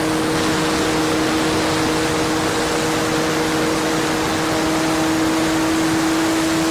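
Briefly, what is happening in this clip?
Model airplane's motor and propeller, heard from a camera on the plane's nose, running at a steady pitch with heavy wind rush through launch and climb.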